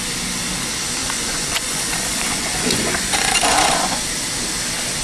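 Steady background hiss with no speech, broken by a couple of faint clicks and a brief rustle about three and a half seconds in.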